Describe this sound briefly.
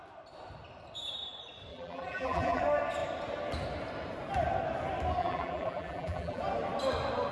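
Basketball game sounds in a gym: a ball dribbling on the hardwood floor in repeated thumps, occasional short high sneaker squeaks, and players and spectators talking and shouting.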